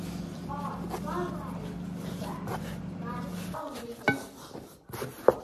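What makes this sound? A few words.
voices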